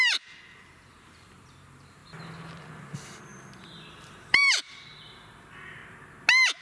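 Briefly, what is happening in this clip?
A roebuck barking in alarm.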